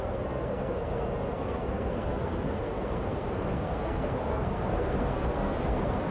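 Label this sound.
roaring noise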